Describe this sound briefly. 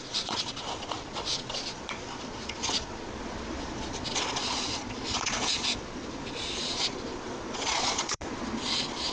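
Strip of 120 roll film being fed into a stainless-steel wire spiral reel by hand.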